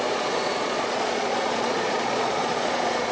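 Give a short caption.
Steady, dense hissing noise that runs without a break, with little bass and a faint high tone that comes and goes within it.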